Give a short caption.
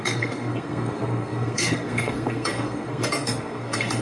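Spoon and fork clinking and scraping against a bowl while eating.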